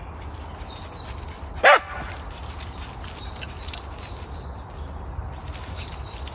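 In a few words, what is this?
dog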